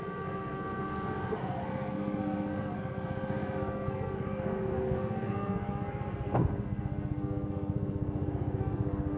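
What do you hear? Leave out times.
Model RC helicopter spooling up.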